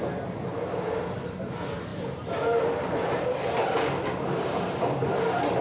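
Passenger train coach running along the track, heard from inside: a steady rumble and rattle of wheels on rails, louder from about two and a half seconds in.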